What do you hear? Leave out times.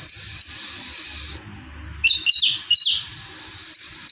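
Orange-headed thrush (anis merah) singing: a run of high, fast whistled and twittering phrases with quick upward and downward pitch slides, broken by short pauses.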